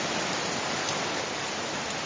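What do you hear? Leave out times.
Steady rain falling, with single close drops ticking sharply now and then.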